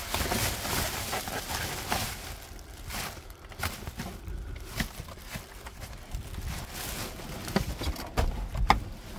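Rummaging through a dumpster: continuous rustling of items being shifted, with scattered sharp clicks and knocks and one louder knock near the end.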